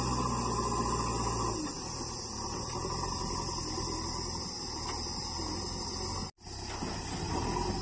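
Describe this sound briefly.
JCB 3DX backhoe loader's diesel engine running steadily under load as the machine pushes soil.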